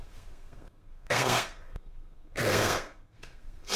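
A woman blowing her nose into a tissue twice, each blow about half a second long, with a shorter sharp sniff or blow near the end.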